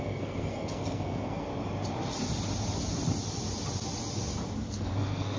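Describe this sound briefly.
Multi-roll kitchen towel bundle packaging machine running: a steady mechanical clatter over a low hum, with quick regular clicks from its mechanisms.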